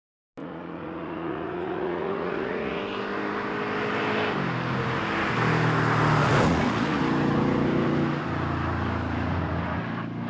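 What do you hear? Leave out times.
Holden VH Commodore SS Group 3's V8 engine under hard acceleration. Its pitch climbs through each gear and drops at each upshift, over several runs of the car.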